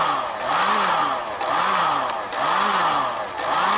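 Heat gun blowing, its sound swelling and fading about once a second with a pitch that rises and falls each time. It is gently warming a valve receiver's bandswitch wafers to dry them out so an intermittent crystal oscillator starts again.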